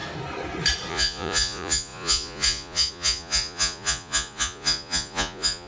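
Butcher's knife being honed on a sharpening steel: a run of about eighteen quick metal-on-metal strokes with a light ring, starting about half a second in and getting faster.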